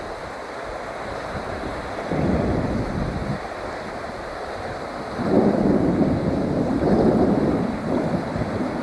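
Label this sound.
wind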